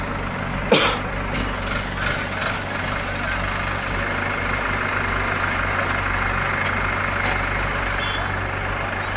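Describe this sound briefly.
A bulldozer's engine running steadily with a low hum while clearing an encroachment.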